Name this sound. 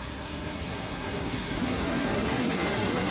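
freight train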